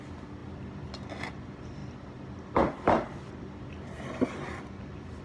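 Two sharp clinks of an eating utensil against a dish in quick succession, then a lighter tap about a second and a half later, over a low steady background hum.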